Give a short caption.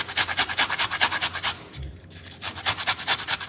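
Fresh ginger root rasped back and forth on a flat stainless-steel hand grater in quick, even strokes.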